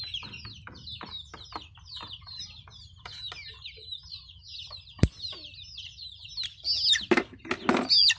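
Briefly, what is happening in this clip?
A group of young desi chicks peeping continuously in short falling chirps.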